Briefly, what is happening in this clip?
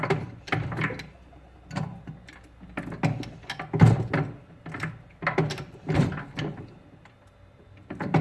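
Geared, hand-cranked rolling mill with grooved square-wire rolls being cranked. Its gears and frame clunk and click in repeated bunches as a platinum bar is rolled down toward square stock, with brief pauses between passes.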